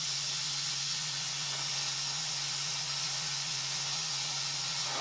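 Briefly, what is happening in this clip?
Gas torch flame burning with a steady hiss as it heats a steel frame joint for silver soldering.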